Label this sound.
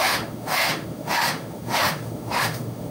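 brush on fur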